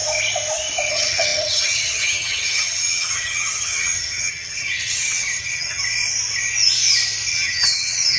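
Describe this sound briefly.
Jungle ambience: insects trilling steadily in a fast pulse.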